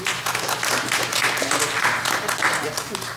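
A small congregation applauding: scattered hand claps that die away about three seconds in.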